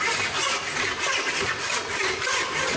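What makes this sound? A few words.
power tool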